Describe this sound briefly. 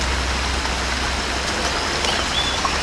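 Steady low outdoor rumble with an even hiss, and small birds chirping faintly now and then.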